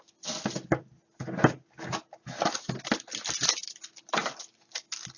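Clear plastic shrink wrap being torn off a trading card box and crinkled in the hands, in quick irregular crackles.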